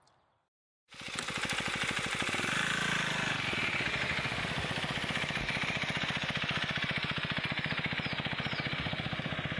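Husqvarna Vitpilen 401's single-cylinder engine running as the motorcycle is ridden past, with a fast, even pulsing from the exhaust. It starts abruptly about a second in and cuts off suddenly near the end.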